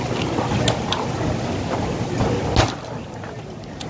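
Split firewood being handled: a few light wooden clicks, then one sharp knock of wood striking wood near the end.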